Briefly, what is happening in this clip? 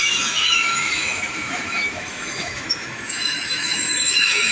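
Pillar drill press boring into a metal sewing-machine plate casting, the bit squealing with several high, wavering tones over steady machine noise.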